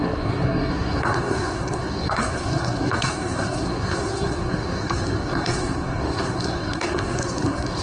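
Knife and wooden spatula cutting and breaking set strawberry jelly into cubes in a plastic tub: irregular sharp taps of the utensils against the tub, with soft wet squishing of the jelly, over a faint steady hum.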